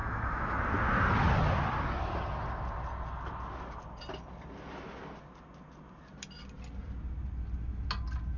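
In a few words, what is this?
highway traffic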